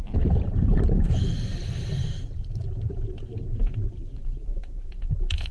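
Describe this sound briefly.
Scuba breathing heard underwater.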